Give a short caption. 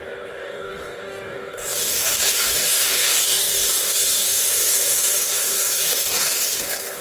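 Small electric-motor chainsaw of an RC excavator's grapple saw cutting through a thin tree trunk.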